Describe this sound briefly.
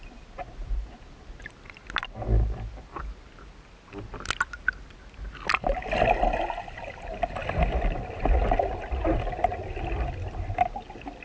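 Muffled underwater water noise picked up by a speargun-mounted camera in its housing: low swells of rushing water as a freediver swims, with scattered sharp clicks and knocks.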